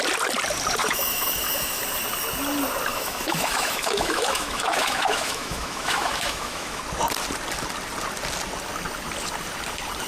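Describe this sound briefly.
Water splashing and trickling, in short irregular bursts over a steady watery background.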